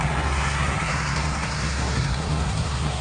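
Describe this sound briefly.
Helicopter running: a steady low drone of engine and rotor.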